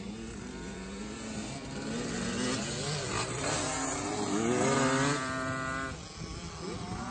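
Small youth dirt bikes revving around a track, the engine pitch climbing and dropping as the riders open and close the throttle. One bike passing close is loudest about four and a half seconds in.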